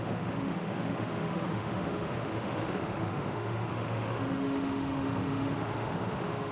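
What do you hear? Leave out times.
Kobelco SK140 crawler excavator running steadily while it digs, with a humming tone that comes and goes several times as the machine works.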